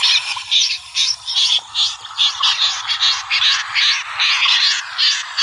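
Recorded snipe calls (the Vietnamese 'rẽ giun' bird), played as a lure: short scratchy calls repeated about two to three times a second.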